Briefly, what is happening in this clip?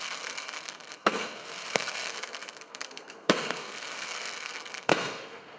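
A 19-shot, 1.2-inch consumer fireworks cake (Russkaya Pirotekhnika 'Kremlevskie kuranty') firing shot after shot.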